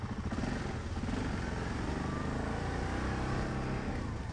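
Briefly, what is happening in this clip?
ATV engine running under throttle as the quad drives through snow.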